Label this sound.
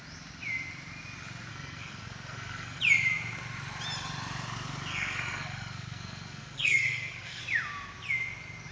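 animal calls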